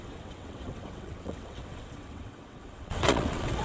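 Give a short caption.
Wind buffeting the microphone over open water.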